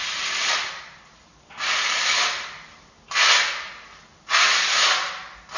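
Notched trowel scraping and combing tile mortar across the floor substrate, in about five short strokes, each under a second.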